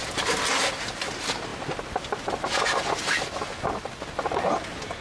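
A camera hanging on a string brushing and scraping against leaves and rock on a well shaft's wall: irregular rustling and scraping with scattered knocks, the sharpest a little before the end.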